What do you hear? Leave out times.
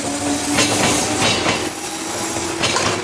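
A 103 series electric commuter train pulling out and accelerating: its traction motors hum, the pitch gliding upward as it gathers speed, while the wheels clatter and click over the rail joints and squeal faintly. It grows louder as the cars pass.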